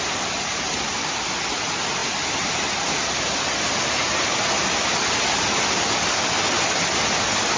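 Waterfall: rushing water making a steady, even hiss that grows gradually louder.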